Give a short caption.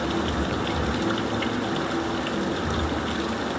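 Steady rain falling, an even hiss with faint scattered ticks of individual drops.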